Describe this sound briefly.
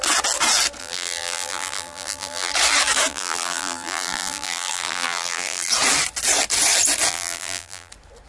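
Plastic cling film being pulled off its roll and stretched round a tree graft to seal it airtight.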